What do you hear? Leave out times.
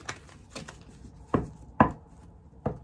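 A deck of cards being shuffled by hand, packets dropped from one hand onto the other, making a run of short card slaps and clicks.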